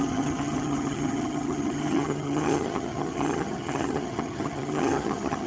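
Outboard motor running steadily after starting, the fault that kept it from cranking now fixed.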